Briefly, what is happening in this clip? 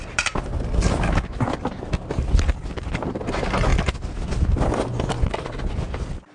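Steel grow-tent frame poles clanking and rattling as they are handled and pushed together into their connectors: a string of sharp, irregular knocks.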